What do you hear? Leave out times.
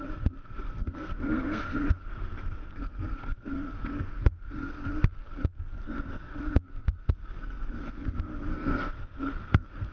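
Enduro motorcycle being ridden, heard from a camera mounted on the rider: the engine revs up and down, with a few brief dips where the throttle closes, and the bike knocks and clatters over bumps.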